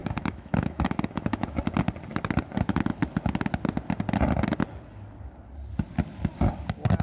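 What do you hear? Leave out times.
Aerial fireworks display.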